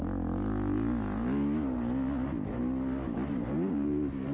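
Pit bike engine revving hard and continuously, its pitch rising and falling quickly with the throttle as it is ridden.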